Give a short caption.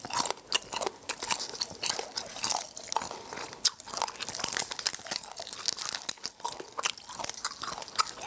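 Black tiger shrimp being bitten and chewed: a continuous run of wet crunching and crackling clicks, with no break.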